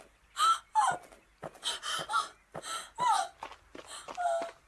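A person gasping and crying out in a rapid run of about ten short bursts without words, some falling in pitch.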